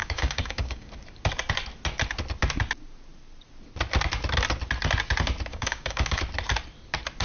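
Typing on a computer keyboard: rapid key clicks in two runs, with a pause of about a second in the middle.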